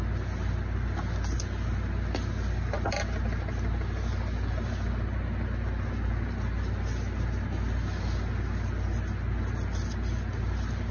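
Steady low background hum, with a few faint clicks and taps from handling paper strips and a glue stick.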